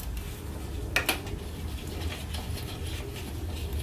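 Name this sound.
ratchet wrench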